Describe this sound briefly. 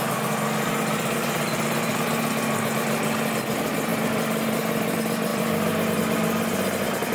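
Suzuki RG400 Gamma's two-stroke square-four engine running at idle on its stand, its pitch shifting a few times.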